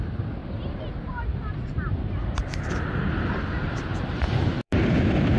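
Ocean surf washing on a sandy beach, a steady noise with wind on the microphone and faint distant voices. Just before the end the sound drops out for an instant and comes back louder, with big waves breaking close by.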